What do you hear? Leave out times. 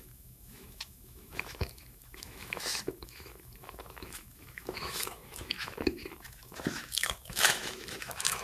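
A person biting and chewing sweet bread, with a close, irregular run of many short mouth clicks and smacks.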